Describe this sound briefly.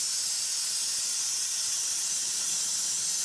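CNC plasma cutter's torch striking its arc on 15 mm thick metal plate.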